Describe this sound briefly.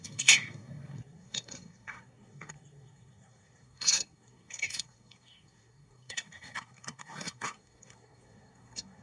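Scattered light metallic clinks and taps as a steel rule and square are handled and set against a steel tube.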